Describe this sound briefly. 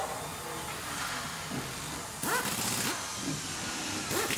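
Workbench assembly of an RC crawler chassis: parts clicking and knocking, with repeated short bursts of a cordless drill/driver whirring as screws are driven.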